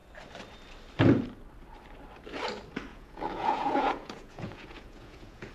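A fabric motorcycle touring bag being handled on a wooden table. A single thump comes about half a second in, the loudest sound. It is followed by nylon rustling and a longer rasping stretch as the side pouch is zipped shut.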